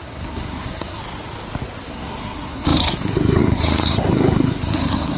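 A tabby-and-white domestic cat purring close to the microphone, faint at first and louder from about two and a half seconds in, rising and falling in pulses with each breath.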